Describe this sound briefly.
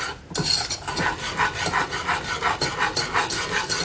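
Wire whisk scraping rapidly and continuously against the bottom and sides of a small metal saucepan, beating a thick, creamy Alfredo cheese sauce. There are a few brief pauses in the whisking.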